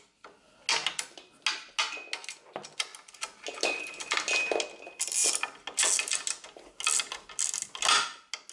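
Irregular metallic clicks and clinks of a 14 mm ratcheting wrench and a hex key working a nut on a steel frame bracket, with a short metallic ring a little after four seconds in.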